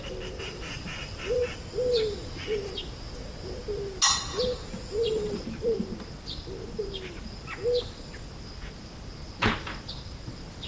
Soundscapes > Nature
burdocia dawn 2
Soundscape of dawn in the countryside. You can hear: turtledoves, pheasants, magpies, hooded crows, sparrows and several other unidentified birds. In the background, there is the chirping of crickets and the sound of cars in the distance or passing on a gravel road near the house. Noteworthy points #4:00 a pheasant flutters away, perhaps frightened by something #5:41 sparrow #9:00 magpie and its calls #19:24 green woodpecker Recording made with a Zoom H1n recorder with windscreen positioned on the windowsill of a first-floor window in a country house, pointing towards the lawn in front of the house. Approximate time: 2:30 a.m.
ambience, birds, dawn, field-recording, freesound20, italy, nature, outdoor, summer